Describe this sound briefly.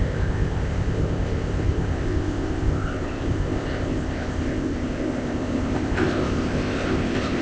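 Steady low rumble and hiss inside a Muni Metro light-rail car running through the subway and stopping at a station.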